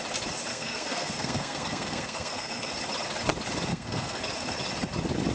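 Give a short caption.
Engine idling steadily with a low rumble, from the crane holding the jet engine on its hook.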